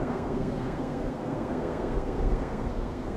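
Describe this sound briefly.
Steady distant jet rumble from a formation of nine BAE Systems Hawk jets climbing, mixed with wind buffeting the microphone.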